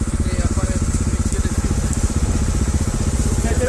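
Trials motorcycle engine idling steadily with a rapid, even beat.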